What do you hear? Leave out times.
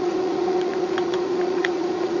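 MTH Protosound 2 sound system in an LGB Mars Flyer G-scale locomotive powering up. A few soft clicks come first.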